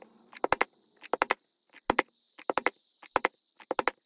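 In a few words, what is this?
mallet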